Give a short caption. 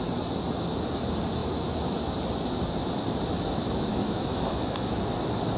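Steady, high-pitched insect chorus over a low, even background rumble.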